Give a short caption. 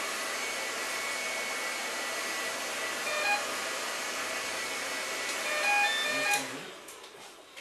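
Handheld hair dryer blowing steadily during a blow-dry styling of short hair, a rush of air with a thin motor whine.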